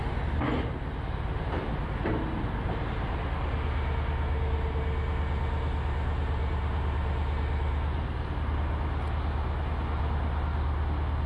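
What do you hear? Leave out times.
Diesel engine of a 32-tonne UVZ tracked excavator running with a steady low drone while it is loaded onto a lowboy trailer.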